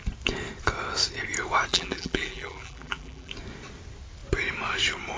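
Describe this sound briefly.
Whispering close to a microphone, broken by wet mouth clicks and chewing sounds.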